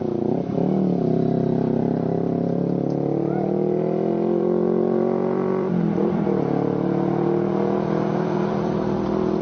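Hino tractor unit's diesel engine labouring as it hauls a heavy load up a climb, its pitch slowly sagging under the load, with brief breaks in the note about half a second in and again around five and a half seconds in.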